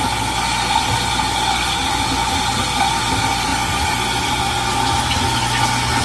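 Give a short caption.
Water pouring steadily into an aquarium from a fill pipe during a water change.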